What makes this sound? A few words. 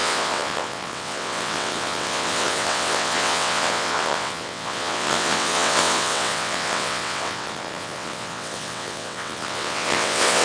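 ocean waves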